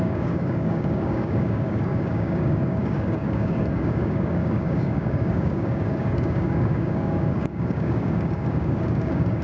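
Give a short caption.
The General Electric GE90-85B turbofans of a Boeing 777, heard from inside the cabin over the wing as the airliner rolls on the ground: a steady loud rumble with a whine on top.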